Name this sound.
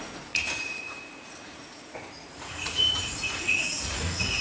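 bells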